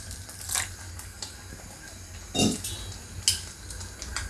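A spatula stirring thick dal in a steel kadai: a few faint scattered clicks and soft knocks, over a low steady hum.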